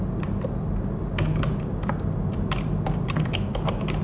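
Scattered keystrokes on a computer keyboard, a few spread out and then a quicker run near the end, over a faint steady low hum.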